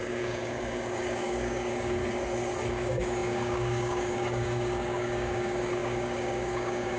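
Electric juicer running steadily with a hum while crushing celery, with one brief knock about three seconds in.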